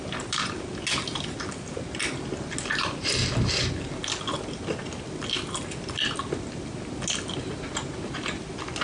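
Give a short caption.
Someone eating beef noodle soup: quiet chewing and slurping, with irregular sharp clicks of chopsticks and a metal spoon against a glass bowl.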